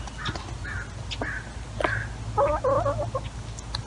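Backyard chickens clucking softly: a run of short, evenly spaced notes about two a second, then a quick burst of lower, fuller calls about two and a half seconds in, with a few sharp clicks near the end.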